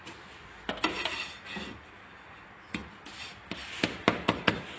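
Spatula scraping and knocking against a nonstick frying pan while a cooked pancake is lifted out. There is a short scrape about half a second in, then a quick run of sharp taps in the last couple of seconds.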